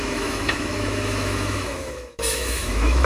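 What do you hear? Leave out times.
Heavy diesel earthmoving machinery, bulldozers, a wheel loader and dump trucks, running hard under load, with a deep engine drone and a few scattered clanks.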